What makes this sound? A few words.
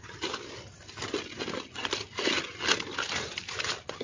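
rustling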